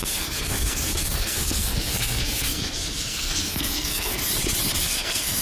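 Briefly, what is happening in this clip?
Chalkboard duster wiping chalk off a board in repeated rubbing strokes, with a few sharp clicks scattered through.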